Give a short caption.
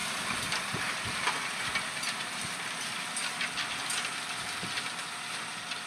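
John Deere 6R 215 tractor's six-cylinder diesel engine running under load as it pulls a five-furrow plough through the soil, with scattered clicks and rattles.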